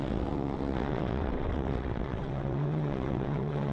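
Sea-Doo Explorer Pro 170 jet ski running at speed over choppy water, its engine note steady under heavy wind buffeting on the microphone and the rush of spray. The engine note changes about two seconds in.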